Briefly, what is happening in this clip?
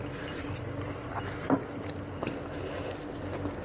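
Close-up crunchy biting and chewing of crisp raw fruit pieces dipped in sambal, with sharp crunches at irregular moments.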